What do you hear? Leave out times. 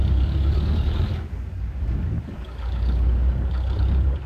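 Jeepney's diesel engine and road noise heard from inside the open passenger cab, a steady low rumble.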